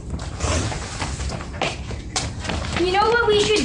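Scattered light taps and knocks over a faint rumble, then a boy starts talking about three seconds in.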